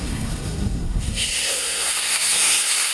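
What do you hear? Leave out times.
Wind buffeting the microphone.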